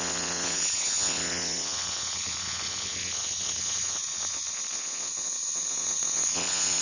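Tattoo machine buzzing steadily while its needle works on the outline of a tattoo on skin.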